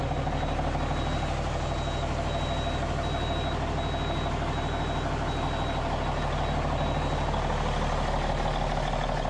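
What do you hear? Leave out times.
Cummins N14 Celect Plus inline-six diesel in a semi truck running steadily, now starting and running after its pinched engine position sensor wires were repaired.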